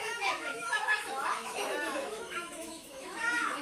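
Young children's voices talking and calling out over one another, a steady playground chatter.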